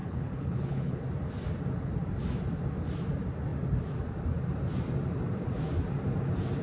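A steady low rumble, with a soft hiss that swells and fades roughly once a second, and a single sharp click near the end.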